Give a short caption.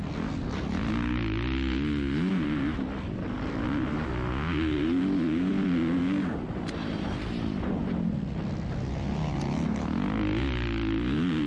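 Kawasaki off-road race dirt bike's engine heard close from the onboard camera, revving hard and falling off over and over as the rider works the throttle and gears over rough dirt-track hills, with wind and rough-ground noise mixed in.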